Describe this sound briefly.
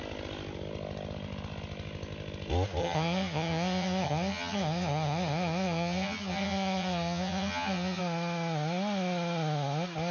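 Stihl MS 500i fuel-injected two-stroke chainsaw cutting into a big tree trunk at full throttle, its engine pitch sagging and recovering as the chain bites.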